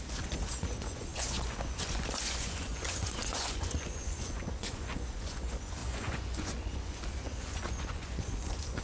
Camborne, Cornwall, UK - A Walk Down A Footpath
I took a walk in the Pendarves Woods and decided to record part of my journey. I used DPA4060 microphones and a Tascam DR100.